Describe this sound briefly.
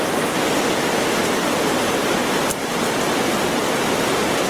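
Fast mountain river rushing over rocks in whitewater, a steady loud noise that grows a little louder and brighter a few times.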